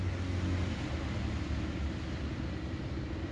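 Steady low rumble of a car heard from inside the cabin while it moves: engine and road noise.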